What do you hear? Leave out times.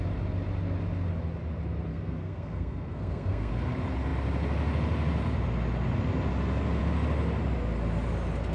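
Scania DC9 9.0-litre diesel engine of a Scania N94UB bus, heard from inside the saloon, running steadily under way with a faint high whine that is typical of its ZF Ecomat automatic gearbox.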